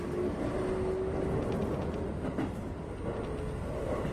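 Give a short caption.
Keikyu New 1000 series train's Toyo IGBT-VVVF inverter and traction motors whining as the train accelerates away from a stop, heard from inside the car. The whine rises in pitch in several steps, over a steady low hum and wheel-on-rail noise that grows louder with speed.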